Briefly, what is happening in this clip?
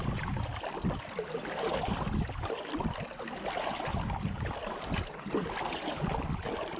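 Kayak paddle strokes.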